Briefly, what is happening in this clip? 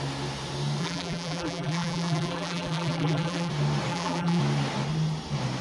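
Neato D7 robot vacuum starting up.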